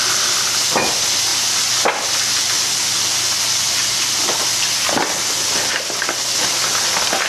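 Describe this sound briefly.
Battered chicken of the woods mushrooms deep frying in hot oil in a cast iron pan, a steady sizzle with scattered sharp clicks.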